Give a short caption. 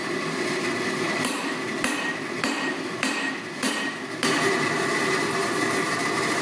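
Hand forging: a hand hammer strikes red-hot mild steel bar stock on an anvil again and again, each blow ringing.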